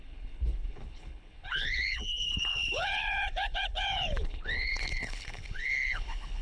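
Riders on a log flume ride screaming as the boat goes over the drop: a run of short, high screams, four in quick succession about three seconds in, then two more.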